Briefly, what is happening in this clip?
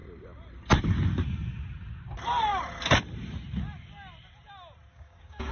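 Towed artillery howitzer firing.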